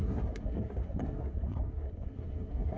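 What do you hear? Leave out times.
Wind buffeting the microphone of a mountain bike's ride camera, over the rumble of knobby tyres rolling across gravel and rock, with frequent short rattles and knocks from the bike on the rough trail.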